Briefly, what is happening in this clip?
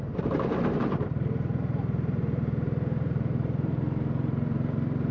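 Vehicle engine running steadily while driving, heard from inside the cabin, its pitch shifting a few times with speed.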